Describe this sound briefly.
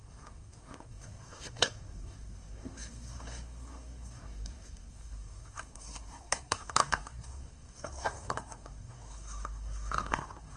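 Biting and chewing a baked clay cup.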